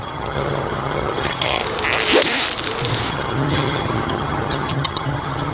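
A golf nine iron striking the ball: one crisp click about two seconds in, over faint steady outdoor background noise.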